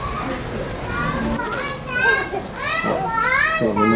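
Children's voices: high-pitched calling and chattering that starts faint and grows louder and more frequent from about halfway in, the pitch swooping up and down.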